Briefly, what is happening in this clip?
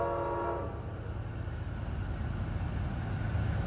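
Amtrak GE Genesis diesel locomotive sounding its multi-chime air horn in the grade-crossing pattern as the train approaches.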